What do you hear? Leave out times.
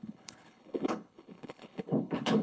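Gold metallic slime being poked and squeezed by hand, giving a series of sharp clicks and pops.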